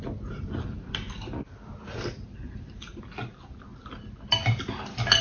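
A person quietly chewing a mouthful of pho, with faint soft mouth clicks. Near the end comes a short burst of sharp clicks with brief ringing, like eating utensils clinking against the bowl.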